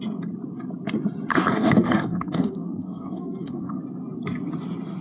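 Plastic pump of a body-lotion bottle being handled and pressed: a quick cluster of clicks and scrapes about one and a half seconds in, then a few faint ticks.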